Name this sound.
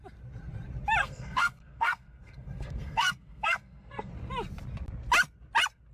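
dog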